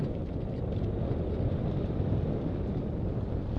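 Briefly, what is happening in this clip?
Cannondale bike setting off on a forest dirt trail.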